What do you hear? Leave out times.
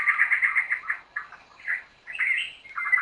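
Rainforest birds calling: a long level whistle.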